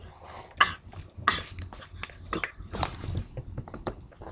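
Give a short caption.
Cocker spaniel puppy scuffling and play-biting at a person's hand and feet.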